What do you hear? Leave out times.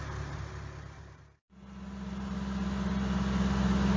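Engine-driven Foley Belsaw M-14 circle sawmill running steadily with its blade spinning.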